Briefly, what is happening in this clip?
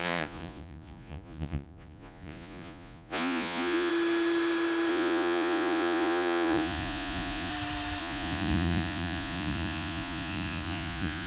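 Cordless drill boring a hole through steel.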